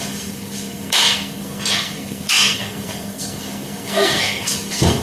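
Two sharp snaps about a second and a half apart, over a faint steady low hum.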